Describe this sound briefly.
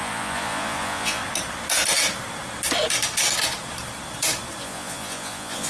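Irregular metallic clicks and clinks of aluminium tubing, joint brackets and bolts handled and fitted together by hand.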